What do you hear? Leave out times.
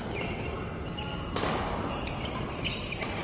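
Badminton rackets striking the shuttlecock in doubles rallies, sharp hits at irregular intervals, with players' voices around them in a large hall.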